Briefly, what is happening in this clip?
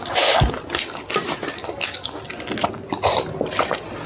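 A person eating close to the microphone: small freshwater snails in curry bitten and sucked from their shells and chewed with rice, with many short wet smacks and clicks.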